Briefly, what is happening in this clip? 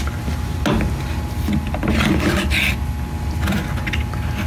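Workshop handling noises.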